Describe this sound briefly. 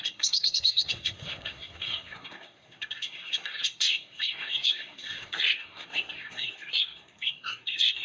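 A flock of caged budgerigars and lovebirds chirping and chattering nonstop in high, shrill calls.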